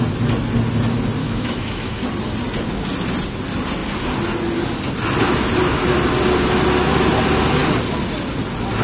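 Diesel engine of a KSRTC bus running while it drives on a wet road, under a steady hiss of tyres on water and rain. The noise grows louder about four and a half seconds in and eases again about three seconds later.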